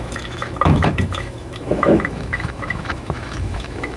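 Pour-over coffee gear being handled on a table: two light knocks close together about a second in, a softer clatter around two seconds, and faint small clicks between.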